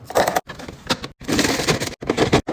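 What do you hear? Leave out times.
Cans and food containers knocking and clinking in quick, irregular clicks as they are set into fridge bins and a can organiser.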